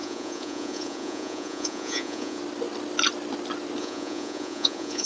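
A person quietly chewing a hand-eaten mouthful of rice and vegetables, with a few short wet clicks and smacks scattered through, over a steady low hum.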